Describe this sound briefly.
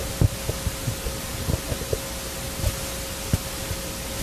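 Steady hiss and electrical hum of an open microphone channel, with a faint steady tone.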